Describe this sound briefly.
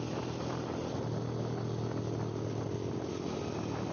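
Underbone motorcycle's single-cylinder engine running steadily under way, its pitch rising and falling slightly with the throttle.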